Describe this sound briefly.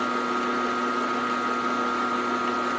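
Milling machine spindle running a roughing end mill that cuts along the side of a metal blank held in a vise, a steady machine whine with the hiss of the cut. This is the last pass squaring up the fourth side of the blank.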